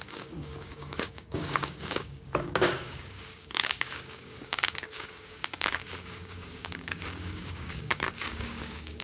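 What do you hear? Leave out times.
Bubble wrap crinkling and rustling in the hands as it is pulled off a cardboard box and handled, with irregular crackles.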